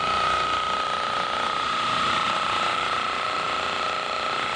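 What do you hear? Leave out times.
Handheld percussive massage gun running against a person's back, a steady high motor whine with a rapid rattling hammer underneath, its pitch dipping slightly now and then.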